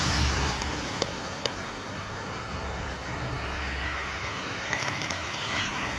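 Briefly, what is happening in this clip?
Outdoor street ambience with traffic passing.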